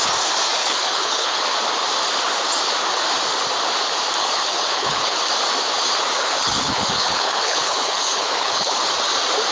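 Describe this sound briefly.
Shallow river running steadily over a stony riffle, an even rushing hiss, with a few faint brief clicks.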